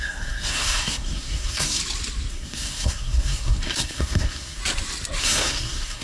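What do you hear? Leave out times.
Shovel and hoe blades striking and scraping into wet soil.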